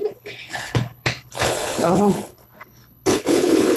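Soft, sticky slime being squeezed and kneaded by hand on a tabletop, giving wet squelching and rubbing noises, with short bits of a child's voice between them.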